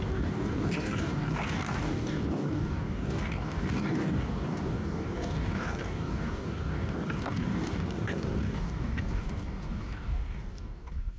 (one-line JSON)
{"title": "淡水河, Bali Dist., New Taipei City - River Sound", "date": "2012-07-08 16:06:00", "description": "River Sound, Traffic Sound\nZoom H4n +Rode NT4", "latitude": "25.12", "longitude": "121.46", "altitude": "5", "timezone": "Asia/Taipei"}